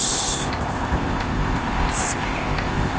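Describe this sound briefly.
Straight truck's engine running steadily, heard from inside the cab.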